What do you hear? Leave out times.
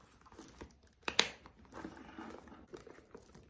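Hands handling a small leather shoulder bag and its packaging: irregular rustling and small clicks.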